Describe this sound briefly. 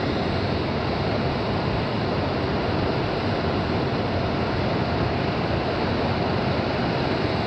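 Steady engine noise on an airfield flight line.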